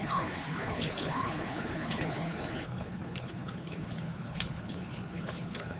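Boiled balut duck-egg shell crackling in small, scattered clicks as fingers peel it away.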